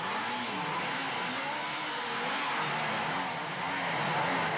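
Motorcycle engines revving and running as several police motorbikes move past, their pitch rising and falling over a dense, steady noise.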